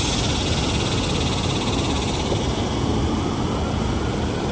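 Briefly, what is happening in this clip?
Steady outdoor background noise, strongest at the low end.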